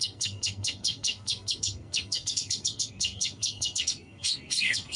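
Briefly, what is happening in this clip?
Caged cucak cungkok leafbird singing hard (gacor).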